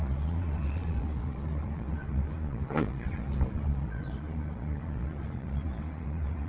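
Outdoor ambience: a steady low rumble, with a faint tap about two and a half seconds in.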